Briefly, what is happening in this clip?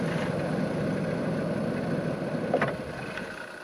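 Toyota Raize's 1.0-litre turbo three-cylinder idling steadily, heard from inside the cabin.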